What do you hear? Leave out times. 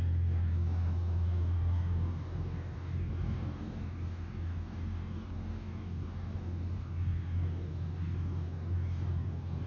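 Bugatti Chiron's quad-turbo W16 engine idling steadily, an even low-pitched hum with no revving.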